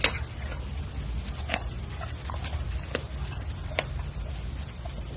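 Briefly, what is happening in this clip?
Doberman eating raw food: irregular wet smacks and chewing clicks as it mouths food off the floor.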